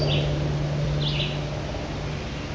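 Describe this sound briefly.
Birds calling in woodland.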